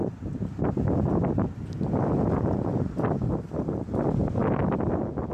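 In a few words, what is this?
wind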